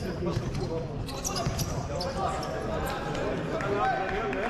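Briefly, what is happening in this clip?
Futsal being played on a sports hall floor: scattered kicks and thuds of the ball and the squeak of players' shoes, echoing in the hall, with spectators talking nearby.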